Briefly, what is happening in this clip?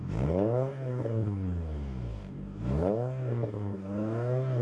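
2011 Scion tC's 2.5-litre four-cylinder engine revved in place through a Descendant aftermarket exhaust. It gives a series of short throttle blips, often two close together, each rising and falling back.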